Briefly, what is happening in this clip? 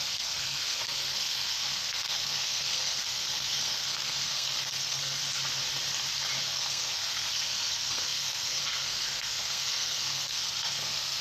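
Rice pakoras deep-frying in medium-hot oil in a pan: a steady sizzle with scattered small crackles and pops.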